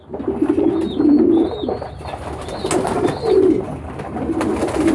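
A flock of domestic pigeons cooing, many calls overlapping one another, with a few short clatters among them.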